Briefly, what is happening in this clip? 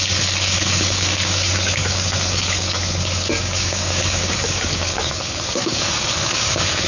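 Pieces of spotted snakehead (leta) fish, rubbed with salt and turmeric, sizzling loudly in hot oil in a kadai.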